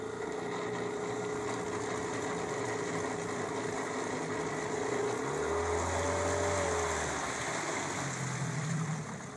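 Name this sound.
outboard motor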